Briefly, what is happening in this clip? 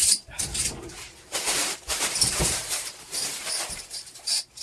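Empty plastic drink bottles in a clear plastic bag crinkling and rustling as they are handled, with a few knocks of bottles being set down.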